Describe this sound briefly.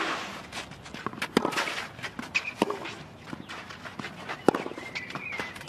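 Tennis rally on a clay court.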